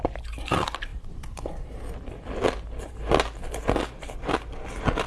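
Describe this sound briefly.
Someone chewing and crunching a mouthful of shaved ice topped with passion fruit pulp.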